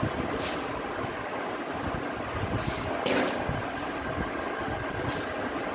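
Steady low background rumble, with a few brief clicks and knocks and one short, sharper sound about three seconds in.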